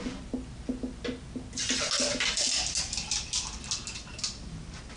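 Liquid being poured into a glass: a splashing, gurgling pour that starts about two seconds in and lasts about three seconds.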